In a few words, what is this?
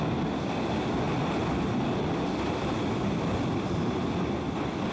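train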